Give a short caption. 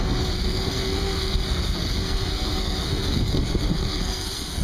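John Deere combine harvester running close by, a steady low mechanical rumble with wind noise on the microphone.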